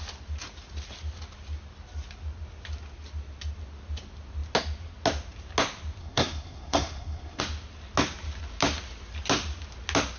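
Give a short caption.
Repeated sharp chopping strikes on a hard, old nipa palm fruit to split it open.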